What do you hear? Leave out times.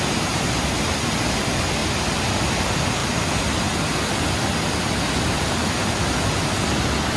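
Steady rushing of a waterfall pouring over a rock ledge and splashing onto the rocks and pool below.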